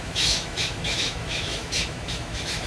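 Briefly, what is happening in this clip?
A man laughing quietly under his breath: a few breathy huffs.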